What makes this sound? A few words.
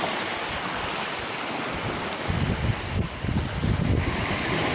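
wind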